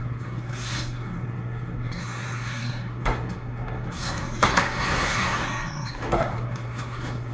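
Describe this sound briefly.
Intermittent knocks and rattles against the aluminum garage door panels while holders are being fitted, over a steady low hum. There are a few longer scraping bursts in between.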